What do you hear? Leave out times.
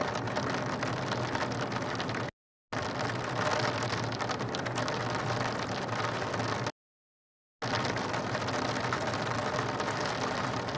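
Steady rain falling on rooftop ledges, picked up by an outdoor webcam microphone, with a low steady hum beneath.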